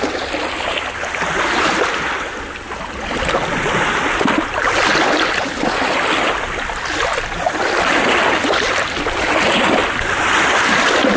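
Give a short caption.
Small waves breaking and washing up a pebble beach, with many short sharp splashes and clicks in a steady wash.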